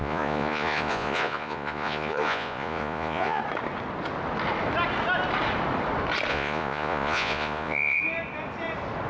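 Roller hockey in play: inline skate wheels rolling and scraping on the rink surface, with sharp clacks of sticks and knocks against the boards, and distant shouts from players. A brief high whistle blast sounds near the end.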